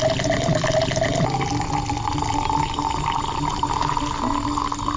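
Liquid poured in a steady stream from a metal pot into a drinking glass. The pitch of the pour rises slowly as the glass fills.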